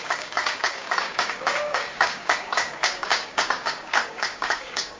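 Audience applauding with many quick, distinct hand claps. The clapping dies away just before the end.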